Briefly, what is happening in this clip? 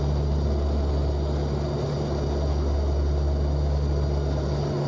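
Antonov An-12's four turboprop engines heard from inside the cockpit in flight, climbing out after takeoff.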